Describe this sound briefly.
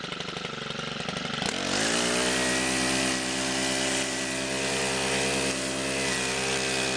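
Stihl FS90R string trimmer's 4-MIX engine idling.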